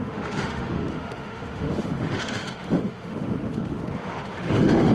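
Alco RS11 diesel-electric locomotive's turbocharged V12 engine running under load as it pulls tank cars, with wind on the microphone. It swells louder near the end.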